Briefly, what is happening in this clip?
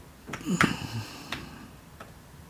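Fingertip taps on a tablet's touchscreen while typing in a web address: about seven light, irregular clicks.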